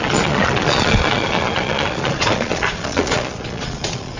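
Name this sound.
suitcase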